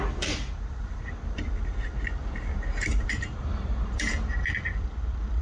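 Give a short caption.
Sharp clicks and light metallic taps as small hand tools and a perfboard are handled: tweezers and a soldering iron set aside, and the board taken from a helping-hands clamp. About seven clicks in all.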